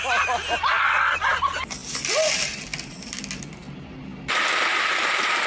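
A person laughing for about two seconds, then a short rising vocal cry. A steady hiss begins about four seconds in.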